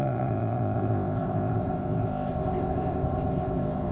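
Cabin noise of a Boeing 737-800 in the climb, heard from a window seat over the wing: its CFM56-7B engines give a steady roar with several steady whining tones from the fans.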